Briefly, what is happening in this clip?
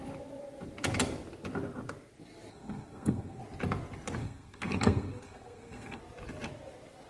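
Irregular metal clicks and knocks of the gears and shafts of a Hero Splendor Plus gearbox being handled and turned by hand in the open crankcase, with pliers gripping a shaft.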